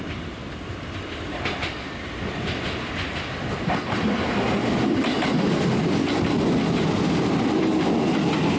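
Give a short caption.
Keikyu electric train arriving at a terminus platform and slowing to a stop.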